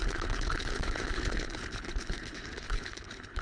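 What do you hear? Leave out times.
Go-kart engine running hard around the track, heard from on board with heavy buffeting on the microphone.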